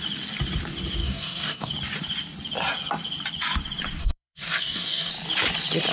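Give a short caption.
Crickets chirping in a steady, pulsing high trill, with scattered light clicks and knocks.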